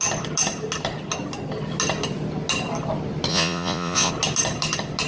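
A spoon stirring thick slime glue in a glass measuring cup, clinking against the glass in quick, irregular taps, about two or three a second.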